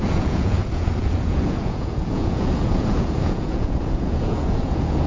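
Honda Monkey 125's single-cylinder engine running steadily at about 40 mph, a low even hum under loud wind buffeting the microphone as the bike heads into a headwind.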